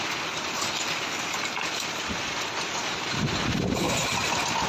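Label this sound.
engine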